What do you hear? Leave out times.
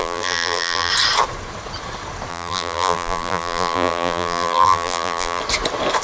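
Knocks, clicks and scrapes of a triggerfish being handled and cut with a knife on a plastic cutting board.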